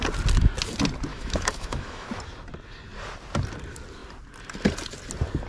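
A striped bass being netted and brought aboard a kayak: irregular knocks, splashes and rustling of the landing net and gear against the hull.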